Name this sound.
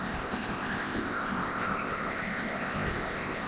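steam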